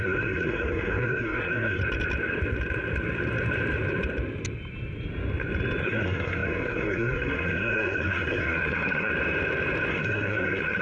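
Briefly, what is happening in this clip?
O gauge three-rail model train running along the track, heard from aboard the train: a steady rumble with a high steady whine.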